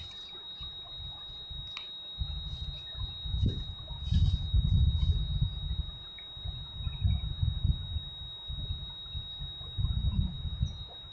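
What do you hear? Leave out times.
Wind buffeting the microphone in uneven gusts, under a steady high-pitched whine that never breaks.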